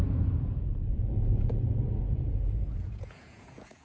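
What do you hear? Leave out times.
Steady low rumble of street traffic in the open air.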